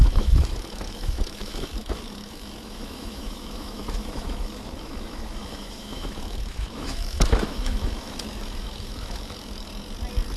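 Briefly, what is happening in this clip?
Yeti mountain bike rolling fast over a rocky red-dirt singletrack: tyres on dirt and loose stones, with the bike rattling and thudding over bumps, several hard knocks along the way.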